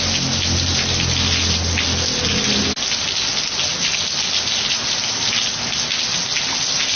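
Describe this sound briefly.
Steady rain falling on a wet ceramic-tiled floor: a dense, even hiss made of countless small drop impacts.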